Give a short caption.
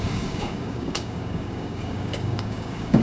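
Heavy butcher's knife chopping goat meat on a wooden log chopping block: four sharp chops at uneven intervals.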